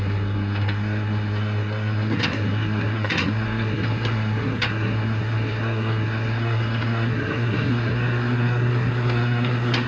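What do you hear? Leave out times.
An engine running at a steady low hum, with scattered light clicks.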